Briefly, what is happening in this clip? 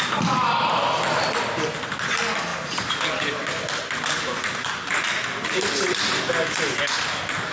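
Table tennis balls clicking irregularly off bats and tables around a sports hall, with voices talking in the background.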